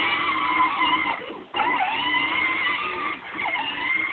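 Electric drive motor and gearbox of a battery-powered John Deere ride-on toy tractor whining steadily as it drives over grass. The whine cuts out briefly about one and a half seconds in and rises back up in pitch as the motor restarts.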